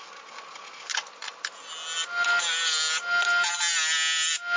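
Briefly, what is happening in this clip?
Electric disc sander running while a coin is pressed against its spinning abrasive disc.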